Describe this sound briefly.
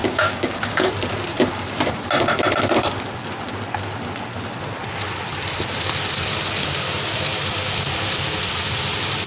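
Sweetened water with whole spices boiling hard in an aluminium pot, a steady bubbling.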